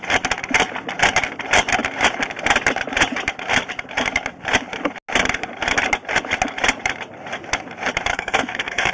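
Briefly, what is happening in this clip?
Sewer inspection camera being pushed along a drain pipe on its push cable: a loud, dense, continuous rattling and scraping that starts abruptly.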